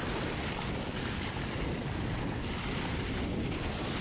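Wind buffeting the microphone over small surf waves washing up onto the beach, a steady rushing noise.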